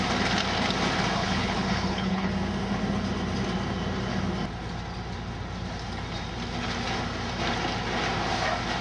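Heavy diesel demolition machinery running steadily, with metallic rattling and clanking. The engine's hum drops away and the sound gets a little quieter about halfway through.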